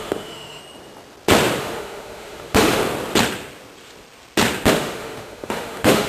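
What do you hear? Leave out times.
Fireworks going off.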